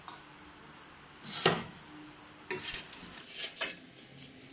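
Stainless steel bowls clinking and scraping together as an upturned bowl is set down as a lid over another bowl: one louder clatter about one and a half seconds in, then a few lighter knocks.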